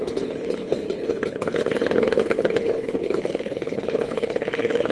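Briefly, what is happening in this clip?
Yamaha IT490 two-stroke single-cylinder dirt bike engine, heard from the bike, running under changing throttle.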